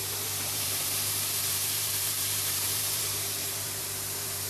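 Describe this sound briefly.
Air hissing through a pond filter's airline valves and diffusers over the steady hum of the air pump.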